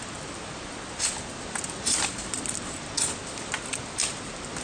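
Knife blade scraping down a wooden stick in short, light strokes, roughly one every half second to a second, some in quick pairs, the sharpest just after four seconds in.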